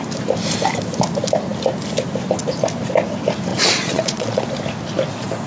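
Anatolian Shepherd Dog walking on concrete in duct-taped boots: irregular scuffing steps with many short squeaks, several a second, and a brief louder scuff about three and a half seconds in.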